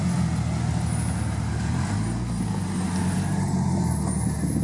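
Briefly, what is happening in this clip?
Off-road 4x4's engine running under varying throttle.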